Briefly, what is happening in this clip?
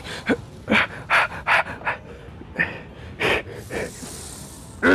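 A man grunting and breathing hard through a set of incline presses on a Smith machine.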